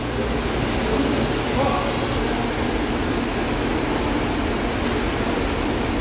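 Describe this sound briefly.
Steady, loud mechanical rushing hum of an aquarium hall's building machinery, such as ventilation and water-circulation plant.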